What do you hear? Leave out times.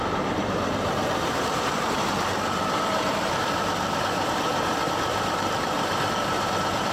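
Caterpillar 3406B inline-six turbo diesel in a 1987 Peterbilt 379 idling steadily, with a thin high whine over the engine note.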